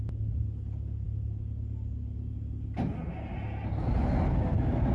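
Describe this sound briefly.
Wheel loader's diesel engine idling.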